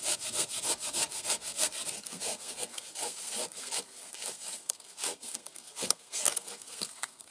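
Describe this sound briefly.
Silky Zubat 330 curved pruning saw cutting through a log, worked one-handed in rapid back-and-forth strokes.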